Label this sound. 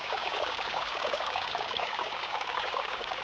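stream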